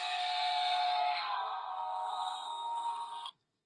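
Train horn sounding a chord of several steady tones that drop in pitch a little before halfway, as the train passes: the Doppler shift from approaching to moving away. It stops suddenly near the end.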